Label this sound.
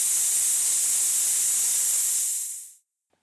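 pressure cooker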